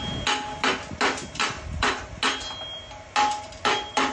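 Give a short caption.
A steel chipping hammer chipping slag off fresh stick welds on a steel plate.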